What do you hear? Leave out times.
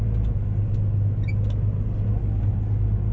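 Valtra tractor's diesel engine running steadily while packing a silage clamp, heard from inside the cab.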